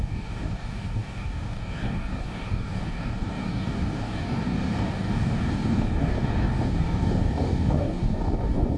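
Large farm tractor's diesel engine running as it pulls a slurry tanker across a field. The steady rumble grows gradually louder as the tractor approaches and passes close by.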